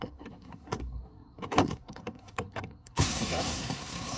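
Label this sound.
cordless drill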